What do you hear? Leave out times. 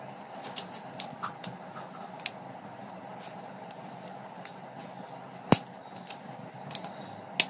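Irregular sharp plastic clicks and taps as a replacement switch is fitted into a Bosch angle grinder's plastic motor housing.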